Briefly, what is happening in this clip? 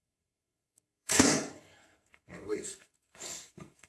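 A 60-pound BowTech Experience compound bow being shot.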